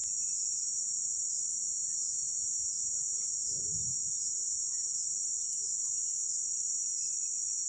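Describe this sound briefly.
Steady, high-pitched drone of a forest insect chorus.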